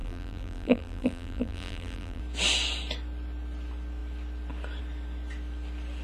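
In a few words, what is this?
electrical hum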